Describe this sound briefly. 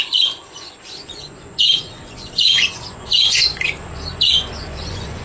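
Lovebirds giving short, shrill chirps, singly and in quick pairs, scattered irregularly throughout.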